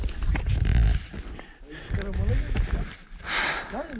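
Wind buffeting the camera's microphone in irregular low rumbling gusts, strongest about a second in.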